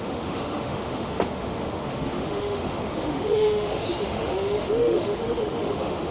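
A pigeon cooing: a series of low coos starting about two seconds in, over a steady hiss of rain. There is one sharp click about a second in.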